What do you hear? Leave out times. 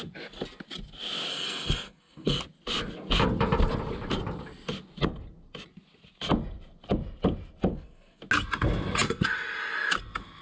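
Irregular knocks and thuds of wood-fibre panels and timber being handled and fitted against a wooden wall frame, some sharp and loud.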